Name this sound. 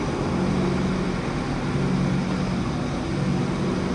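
bus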